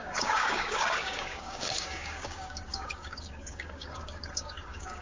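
Water dripping and splashing in an open sewer drain pit, with a sharp click about two seconds in and a few faint ticks as the drain-cleaning gear is handled.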